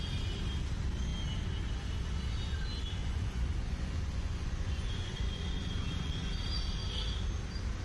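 Auto-rickshaw engine running with a steady low rumble, heard from inside the open passenger cabin, with the noise of surrounding road traffic.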